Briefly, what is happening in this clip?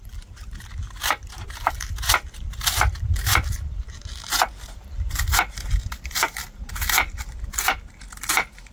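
Kitchen knife slicing a cabbage head on a wooden cutting board.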